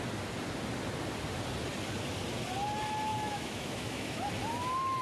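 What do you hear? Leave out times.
Steady rush of water from a stream and small waterfall.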